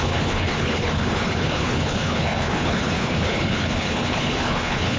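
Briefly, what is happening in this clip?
Steady, even outdoor noise, a constant hiss with no distinct events.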